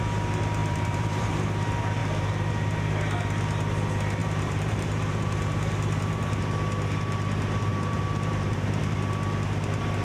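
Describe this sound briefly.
1998 New Flyer D40LF transit bus's Cummins ISC six-cylinder diesel running at steady revs, heard aboard the bus: a deep, even drone with a faint steady whine above it.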